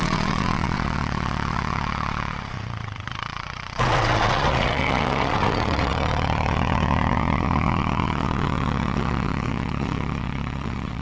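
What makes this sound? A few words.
ATV engine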